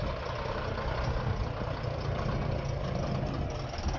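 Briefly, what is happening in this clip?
Vintage double-decker bus's diesel engine idling close by, a steady low rumble.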